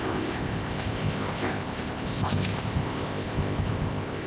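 Wind blowing on the microphone over the steady wash of the sea, an even noise with most of its weight low down.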